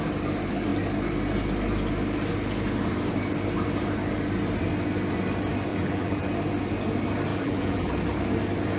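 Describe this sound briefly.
Reef aquarium system running: steady trickle and splash of circulating water with a constant pump hum.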